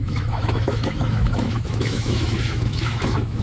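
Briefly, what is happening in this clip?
Water pouring and splashing from a plastic mug into a bag in a boat, with a steady low hum underneath.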